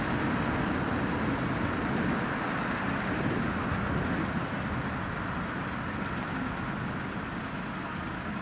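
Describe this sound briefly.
Engines of ambulances running as they move slowly through a yard.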